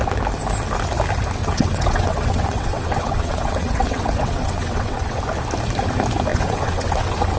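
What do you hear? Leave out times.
Steady water-like noise, like pouring or bubbling water.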